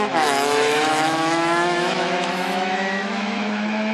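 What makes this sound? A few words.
rally car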